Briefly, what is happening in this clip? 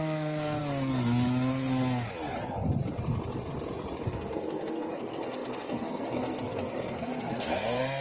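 Two-stroke chainsaw running at high revs while crosscutting birch logs.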